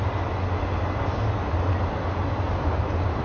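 Steady low background rumble with an even hiss above it, with no distinct events.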